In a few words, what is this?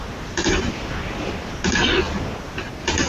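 computer keyboard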